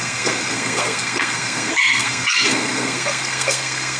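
Small dog giving two short, sharp yips about half a second apart, around two seconds in, with a few fainter yelps around them.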